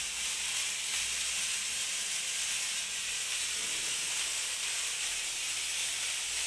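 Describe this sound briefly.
Hand-held sparkler burning with a steady fizzing hiss, broken by a few brief louder pops.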